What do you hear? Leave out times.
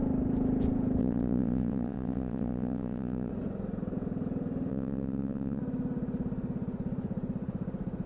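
Honda C70's small four-stroke single-cylinder engine running steadily through a banana-style exhaust.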